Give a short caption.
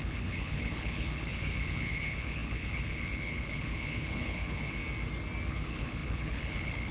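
Diesel engine of a truck-mounted mobile crane running steadily, a constant low engine drone that does not rise or fall.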